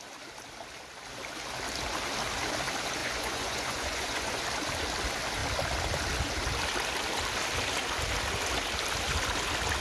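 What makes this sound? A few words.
stream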